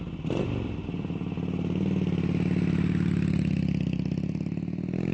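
Motorcycle engine starting after a couple of sharp clicks, then running with a quick pulsing beat that swells and eases. Near the end it revs up, its pitch rising.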